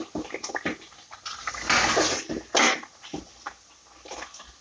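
Spatula stirring thick rice-flour dough in a steel pot: faint scrapes and small knocks against the pot, with a longer, louder scrape about two seconds in and a sharp knock just after it.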